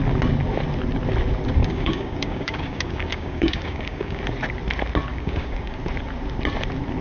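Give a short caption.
Wind rumbling on the microphone of a camera carried along at walking pace.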